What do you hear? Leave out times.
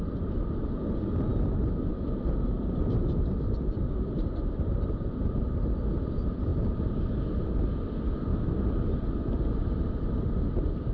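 Wind buffeting the microphone of a moving electric bike: a loud, steady low rumble.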